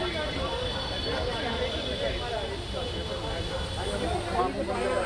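Busy street ambience: several indistinct voices talking over a steady low rumble of traffic.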